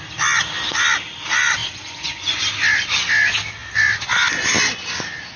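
Crow cawing: three loud caws about half a second apart, then a string of softer calls.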